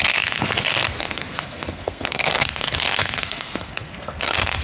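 Fireworks crackling: dense clusters of rapid pops in three bursts, the loudest at the start, another about halfway through, and a third near the end.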